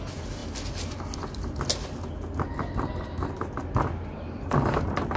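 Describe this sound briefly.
Rapid light tapping as paint is dabbed onto a spray-paint painting with a small wad held in a gloved hand, texturing tree shapes.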